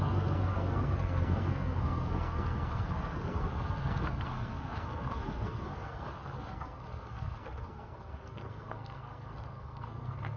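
Toyota Tacoma pickup rolling slowly down a dirt and gravel track: a low engine hum with tyre noise, small crackles from the gravel and some wind on the microphone. The engine hum is stronger at first and eases off about halfway through.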